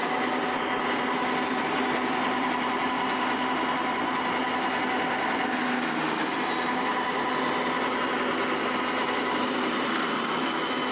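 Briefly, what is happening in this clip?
Small chaff cutter running steadily, chopping fresh green grass fed through its chute: a constant mechanical hum with several held tones over a rough cutting noise.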